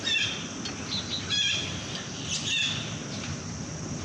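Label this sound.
bird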